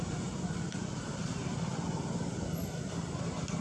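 Steady low background rumble outdoors, with a couple of brief high clicks about a second in and near the end.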